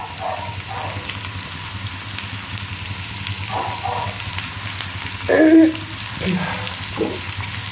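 Oil sizzling and crackling steadily in a frying pan as stuffed green chillies cook on chopped onions over a very low gas flame. A brief voice cuts in about five and a half seconds in.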